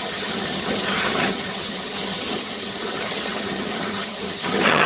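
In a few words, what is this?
gas torch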